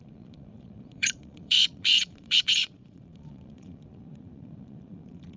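Black francolin calling: a loud, rasping call of five short notes in quick succession, beginning about a second in and lasting about a second and a half, over a faint steady low hum.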